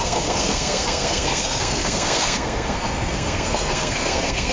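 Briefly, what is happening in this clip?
Passenger train running along the line, heard from aboard a coach: a steady rumble and rush of the wheels on the rails with a clickety-clack over the rail joints.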